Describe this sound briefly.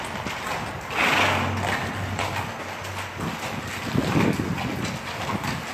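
Horse's hooves clip-clopping on a hard surface as it is ridden.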